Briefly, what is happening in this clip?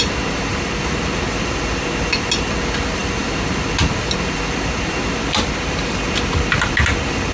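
Typing on a computer keyboard.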